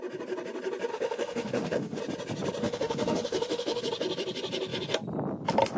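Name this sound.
hand saw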